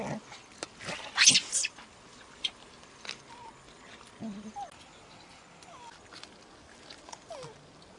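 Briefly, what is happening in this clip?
Puppies making sounds as they feed beside a piglet.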